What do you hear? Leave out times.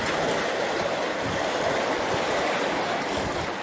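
Steady hiss of wind and sea waves, with no distinct engine note or other event standing out.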